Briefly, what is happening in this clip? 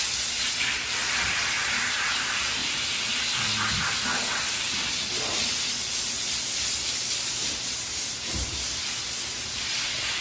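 Garden hose spray nozzle spraying water onto a horse's coat.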